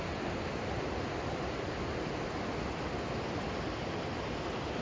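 Mountain river rushing steadily over rocks in white-water rapids.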